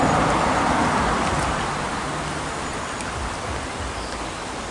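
Shallow stream flowing past a stone bridge: a steady rush of water, a little louder in the first couple of seconds.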